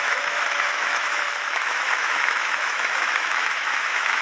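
Large stadium crowd applauding, a dense, steady clatter of many hands clapping.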